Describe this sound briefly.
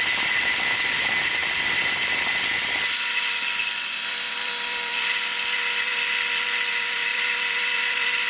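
Small benchtop milling machine cutting an aluminium-alloy block: a steady motor whine over the rasping noise of the rotating cutter.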